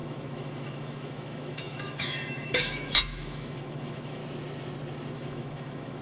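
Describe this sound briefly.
Steel parts clinking against each other and the steel welding table as they are handled.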